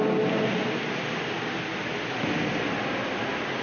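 A man's voice ends in the first half-second, then steady room noise, an even hiss in a meeting room, with a slight brief rise about two and a half seconds in.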